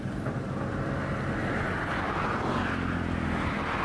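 Road traffic: a motor vehicle driving past, its tyre and engine noise swelling and fading.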